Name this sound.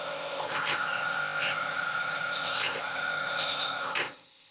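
wooden boards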